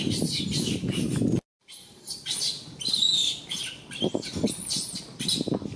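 Baby long-tailed macaque crying in short, high-pitched squeaky chirps with rising and falling pitch. A dense noisy background under the calls cuts off abruptly a little under one and a half seconds in.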